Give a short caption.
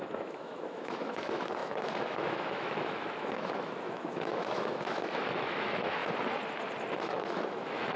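Aerial firework shells bursting in quick succession: sharp bangs at irregular intervals over a continuous crackle.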